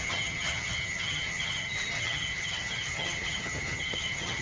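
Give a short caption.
Night insects: a steady high trill with crickets chirping in a fast, regular pulse above it, over a low steady rumble.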